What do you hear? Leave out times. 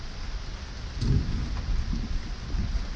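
Thunder rumbling low over a steady hiss.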